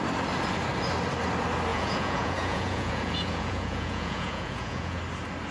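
Steady driving noise inside a moving car: a constant low engine and road hum under an even hiss, with no change in pace.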